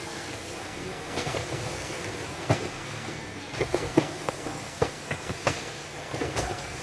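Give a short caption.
Cartons being handled, with irregular knocks and thumps over a steady low rumble.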